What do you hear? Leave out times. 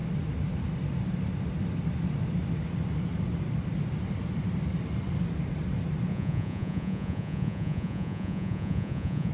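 Steady low rumble inside an airplane cabin in flight, even and unbroken.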